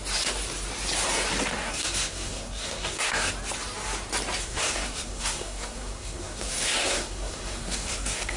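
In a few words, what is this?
paper pages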